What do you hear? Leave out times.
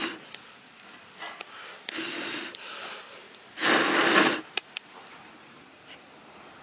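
A man blowing hard down into the fire tube of a metal samovar to get the fire inside going: three breaths.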